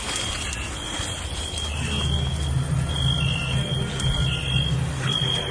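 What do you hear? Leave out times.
Insect chirping, most likely a cricket.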